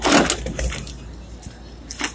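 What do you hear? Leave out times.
A few knocks and clicks.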